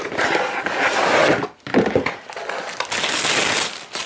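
Cardboard box and packing wrap being handled: rustling, crinkling and scraping as the packing is opened and the wrap pulled off a small appliance, in two stretches with a brief pause a little under one and a half seconds in.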